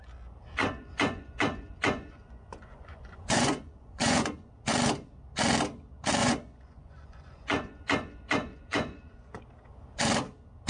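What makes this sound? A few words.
impact wrench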